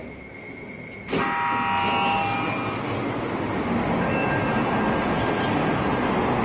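Road traffic noise from vehicles passing close, loud and steady from about a second in. It begins with a sharp knock and a short pitched tone that fades within a second or two.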